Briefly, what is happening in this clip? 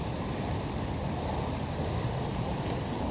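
Field ambience of crickets or other insects trilling steadily, with a few short high chirps and a low, even background noise.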